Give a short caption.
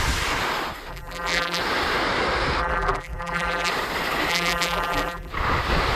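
Skis scraping and hissing over chopped spring snow at speed, mixed with wind rushing over the microphone.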